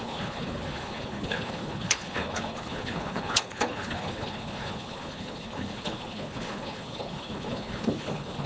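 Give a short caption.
Heavy hailstorm with rain: a steady rush of falling rain and hail, dotted with irregular sharp knocks of hailstones striking hard surfaces.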